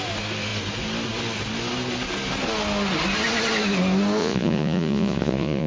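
Subaru Impreza WRC rally car's turbocharged flat-four engine driven hard, the revs climbing and dropping several times through gear changes and corners. A rushing noise swells over the middle seconds as the car goes by.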